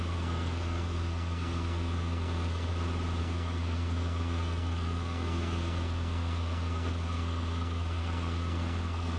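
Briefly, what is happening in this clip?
Cessna 150's four-cylinder Continental O-200 engine and propeller at takeoff power, a loud steady drone heard inside the cabin through the takeoff roll, liftoff and initial climb.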